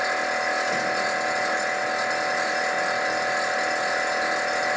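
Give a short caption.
A small motor-driven machine running steadily, a constant hum with several fixed pitches that does not change speed.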